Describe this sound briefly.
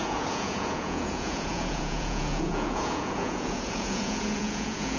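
Vehicles driving up the ramp onto a ferry's car deck: engines running close by, including a light truck's diesel engine, over a steady background rumble, with a few short knocks at intervals.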